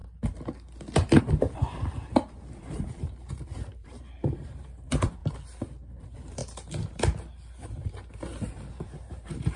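Cardboard shipping box being handled and pulled open: irregular scrapes, taps and knocks, with tearing of tape and cardboard.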